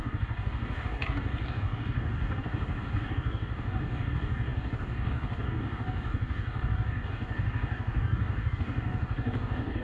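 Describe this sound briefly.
Honda CRF250 Rally's single-cylinder engine running under way on a dirt trail.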